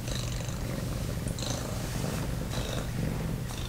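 Domestic cat purring faintly while being stroked, a low steady rumble.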